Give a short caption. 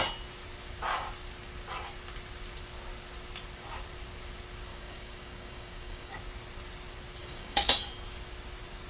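Cauliflower fritters frying in oil in a skillet with a steady sizzle, while a metal spoon clinks and scrapes in a stainless steel mixing bowl of batter.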